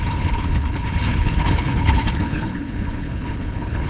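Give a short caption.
Wind buffeting the microphone over the rush of a riffled river current.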